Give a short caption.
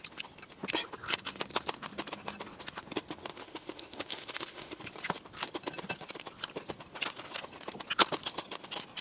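Close-miked eating: chewing fried quail with wet lip smacks and crunches, an irregular run of sharp clicks and crackles.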